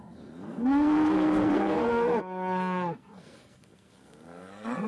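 Red Angus cattle bellowing: three long moos from more than one animal, the first loud and raspy about a second in, a lower one overlapping it until about three seconds, and a rising one near the end. The herd is calling as it is driven out of its paddock, standing and bellowing rather than moving on.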